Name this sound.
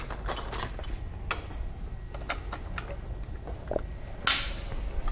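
plastic blocks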